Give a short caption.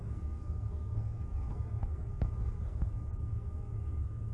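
Car engine idling, heard from inside the cabin as a steady low rumble.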